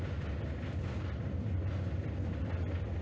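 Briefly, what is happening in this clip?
Tram running along its track, heard from inside the car: a steady low rumble with the noise of wheels on rails.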